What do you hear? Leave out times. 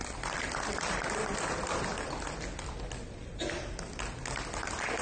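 Audience applauding with scattered hand claps.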